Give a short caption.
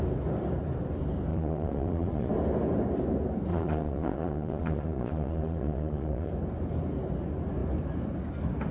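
Moskva-2020 metro train running at speed through a tunnel: a steady rumble of wheels on rail, with a few light clicks.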